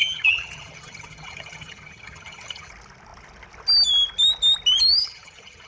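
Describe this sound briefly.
Oriental magpie-robin singing.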